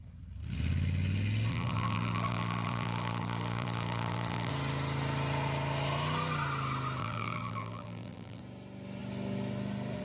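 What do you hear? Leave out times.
Chevy 454 big-block V8 in a C20 pickup run hard through a burnout.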